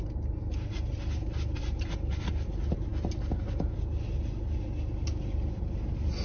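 A person chewing a sausage-and-egg breakfast muffin, with small wet clicks of the mouth and light crinkles of the paper wrapper, over a steady low hum in the car's cabin.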